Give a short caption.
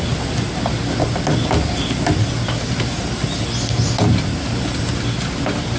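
Scattered light clicks and knocks of gloved hands working the plastic panels and inlet fittings of a top-loading washing machine being taken apart.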